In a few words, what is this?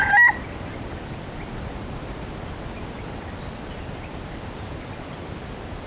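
rooster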